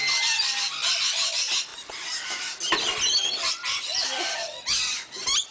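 Lorikeets chattering: a constant busy flurry of short, high-pitched squeaks, chirps and screeches, with a few sharp clicks.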